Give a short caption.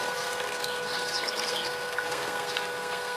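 Soft scratching of a thin hand tool scraping and smoothing the surface of an unfired clay teapot, over a steady hum held on one pitch with its overtones.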